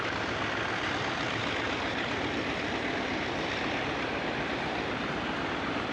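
Freight train of tank wagons rolling past, a steady noise of wheels on rails.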